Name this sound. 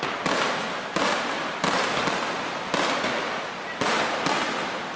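fireworks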